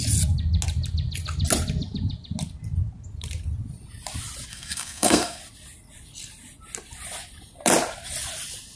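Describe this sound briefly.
Sharp clicks of ceremonial guards' metal-tapped shoe heels striking the stone plaza as they march and come to attention.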